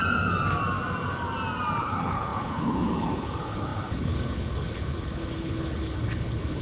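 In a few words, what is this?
siren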